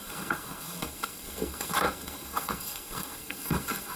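Cardboard box being cut open with a utility knife and its flaps handled: a string of short taps, scrapes and clicks, the loudest about two seconds in.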